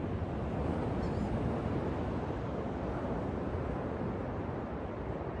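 Steady rushing wash of Atlantic Ocean surf breaking on a beach.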